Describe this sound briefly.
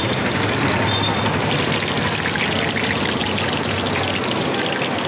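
Hot oil sizzling steadily as batter-coated bajji fritters deep-fry in a kadai.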